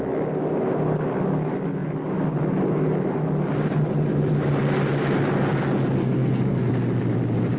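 Propeller airliner's engines running with a steady drone.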